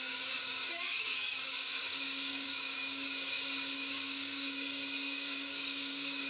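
Electric kitchen blender running steadily at full speed, grinding fresh turmeric and bird's eye chillies with water into a paste, with a constant motor hum.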